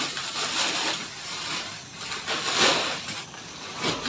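Plastic shopping bags rustling and crinkling as groceries are taken out and handled, with a few louder crackles.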